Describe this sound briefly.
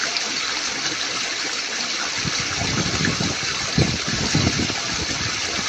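Steady sound of running water, like a trickling stream.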